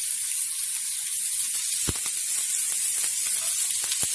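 Chopped onions, green chilies and curry leaves sizzling steadily in hot coconut oil in a frying pan as a spoon stirs them. Three sharp clinks of the spoon against the pan come through, the loudest about two seconds in.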